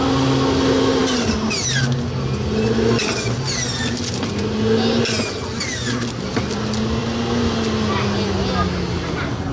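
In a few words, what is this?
juicer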